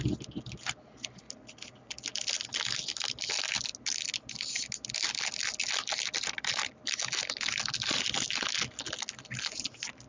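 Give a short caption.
Foil wrapper of a Bowman Platinum baseball card pack crinkling and tearing as it is opened by hand. The sound comes in two long stretches of crackling.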